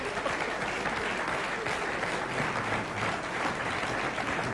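Studio audience applauding, a steady dense clapping that holds at an even level throughout.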